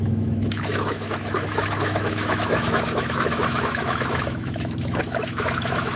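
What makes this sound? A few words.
water splashing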